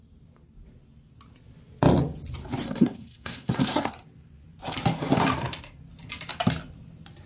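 A cardboard hair-dye box being opened and its plastic bottles and tubes taken out and set down on a tile floor. The sound comes as two spells of clattering and clicking, the first about two seconds in and the second about four and a half seconds in, with a few lighter clicks near the end.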